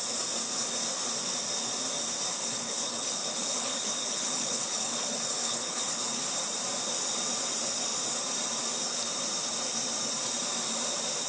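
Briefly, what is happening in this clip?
GCC Spirit GX CO2 laser engraver running while it engraves line work into a wood plate: a steady hiss with a constant high whine, unbroken throughout.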